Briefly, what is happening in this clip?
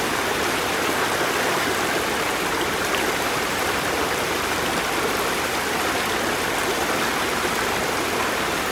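Flash floodwater rushing and heavy rain falling.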